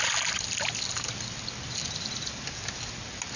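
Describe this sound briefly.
Water sloshing and trickling against a bass boat's hull while a lure is worked on a fishing rod.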